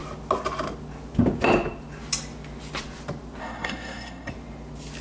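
A few light knocks and clatters of a plastic measuring cup and sugar container handled on a countertop while white sugar is scooped and measured out. The loudest knock comes about one and a half seconds in.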